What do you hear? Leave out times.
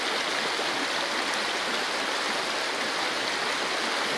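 Running water of a stream.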